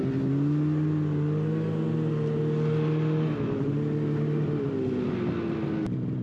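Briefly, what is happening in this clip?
Snowmobile engine running under way, its pitch rising and falling with the throttle.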